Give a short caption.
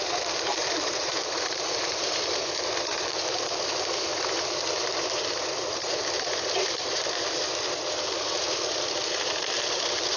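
Steady noise of a boat under way: engine, wind and water run together, with many small clicks.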